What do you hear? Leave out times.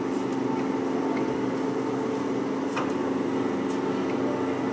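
Daub Slim vacuum dough divider running: a steady hum from its built-in vacuum pump.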